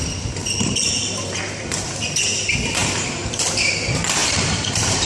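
Badminton rally: rackets hit the shuttlecock with sharp hits about once a second, and shoes squeak briefly on the court floor between shots, in a large indoor hall.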